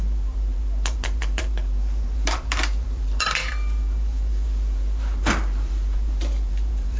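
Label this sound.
toy dishes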